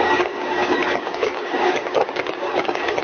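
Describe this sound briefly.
Single-stage lab compressor rig (rotor and stator) running steadily at full design speed: a dense mechanical whirr carrying a couple of constant tones, with frequent crackling clicks.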